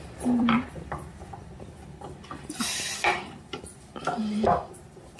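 A kitchen knife slicing through a carrot onto a plastic cutting board: a few separate chops with pauses between them.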